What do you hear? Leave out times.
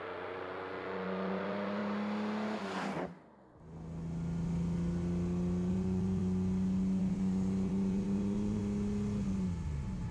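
Ferrari 365 GT 2+2's 4.4-litre V12 engine running under way. It rises in pitch as the car approaches.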